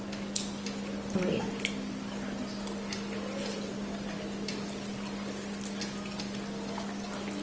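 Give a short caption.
Close-miked mukbang eating by hand.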